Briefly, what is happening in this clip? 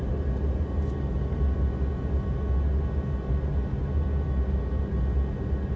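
Steady cabin noise inside a Bombardier CRJ-700 regional jet in descent toward landing: a constant rush of airflow over a deep rumble, with a faint steady whine.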